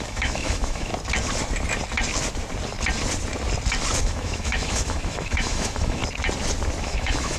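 A car jack being worked by its long handle, giving one sharp click per stroke in an even rhythm, about nine clicks at just over one a second.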